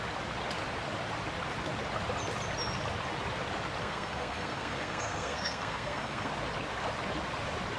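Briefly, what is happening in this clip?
Small rocky stream running steadily over stones.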